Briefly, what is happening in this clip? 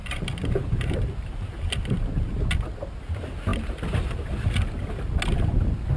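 Small aluminum fishing boat on the open sea: a steady low rumble of wind on the microphone and water against the hull, with scattered sharp clicks and knocks from rod, reel and boat while a salmon is being played.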